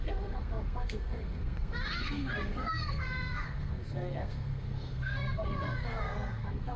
空軍十九村, Hsinchu City - in the park
in the park, Childrens play area, Several elderly people are chatting, Binaural recordings, Sony PCM D100+ Soundman OKM II
19 September 2017, 17:53